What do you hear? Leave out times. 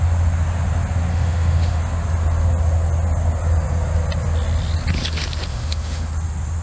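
Insects droning steadily, one continuous high-pitched buzz.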